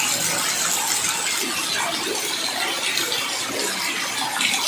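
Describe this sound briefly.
Rain falling steadily on floodwater that covers a street.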